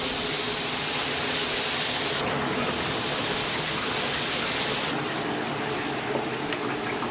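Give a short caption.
Chicken deep-frying in a cauldron of hot oil.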